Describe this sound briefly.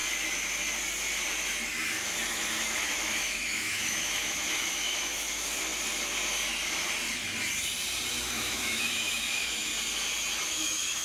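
Angle grinder running under load, cutting welded-on steel studs off a steel centerboard.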